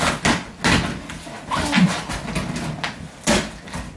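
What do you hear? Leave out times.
A large cardboard shipping box being handled and opened: a series of sharp knocks and cardboard rustles.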